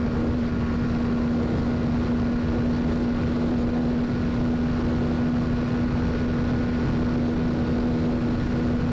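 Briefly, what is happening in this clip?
Aprilia RS 457 parallel-twin engine held at high revs in fifth gear near its top speed, a steady high note under heavy wind rush.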